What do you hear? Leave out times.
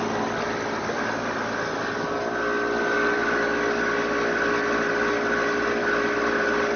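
Air conditioner condensing unit running.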